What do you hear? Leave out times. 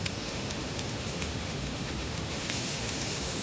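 Bacon and eggs sizzling in a small cast-iron frying pan, a steady frying hiss with scattered small pops and crackles.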